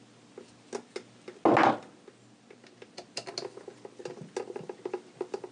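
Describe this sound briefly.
Screwdriver and hands working the plastic oscillator gearbox onto a table fan's motor housing: scattered small clicks and scrapes of metal and plastic.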